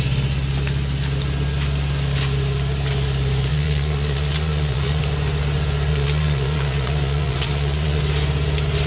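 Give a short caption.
Loaded logging truck's diesel engine running steadily as it creeps along a rough dirt forest track. Dry branches and brush crackle and snap under its wheels.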